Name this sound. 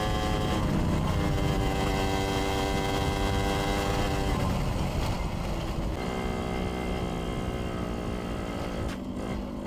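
motorcycle engine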